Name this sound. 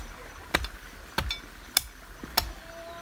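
hoe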